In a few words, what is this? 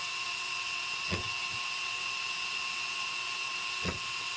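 electric shaver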